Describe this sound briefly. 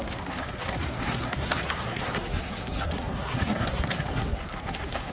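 Water splashing and trickling around the hull of a small inflatable boat cruising slowly under a 12V electric motor, over a steady low rumble.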